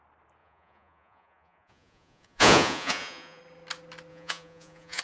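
A single loud shot from a Carcano M91/41 bolt-action rifle (6.5×52mm Carcano) about two and a half seconds in, with a ringing tail. It is followed by a quick series of sharp metallic clicks as the bolt is worked to eject the case and chamber the next round.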